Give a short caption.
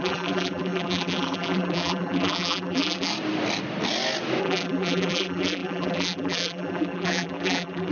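Grave Digger monster truck's supercharged V8 engine revving hard, its revs rising and falling repeatedly, loud and crackling through a phone's microphone.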